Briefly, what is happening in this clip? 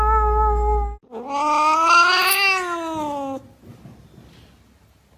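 Domestic cats vocalising.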